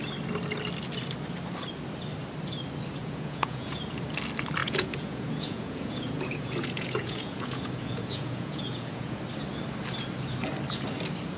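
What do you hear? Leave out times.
Water poured into a small plastic container.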